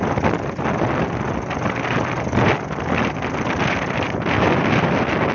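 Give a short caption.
Wind buffeting the microphone over the road noise of a moving vehicle: a rough, fluctuating rush with no steady engine note.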